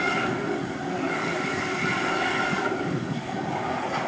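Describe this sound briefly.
Shop vacuum run as a blower, its motor running while air is blasted through the locomotive's smokebox in several surges.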